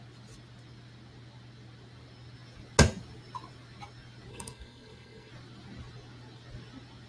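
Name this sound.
clicks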